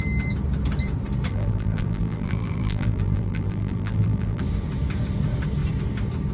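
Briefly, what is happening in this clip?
Cab of a ChS4 electric locomotive under way: a steady low rumble of the running locomotive and its wheels on the rails, with fine rapid clicking throughout.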